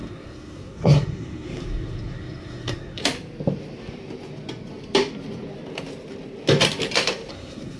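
Scattered sharp plastic and metal clicks and clacks from the inside of an HP rp5800 desktop case as it is taken apart by hand: the black plastic air duct and the drive cage being unlatched and lifted. There are single clicks every second or two, then a quick cluster of clacks a little after the middle and more near the end.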